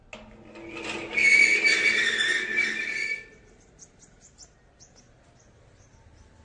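A loud whistle-like tone that swells over about a second, holds for about two seconds and then stops, followed by faint short high chirps.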